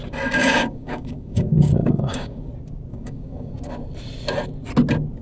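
Plastic and metal parts rubbing and scraping in short, irregular bursts as the printer's pump and capping-station unit is pressed and worked into its place in the chassis by hand.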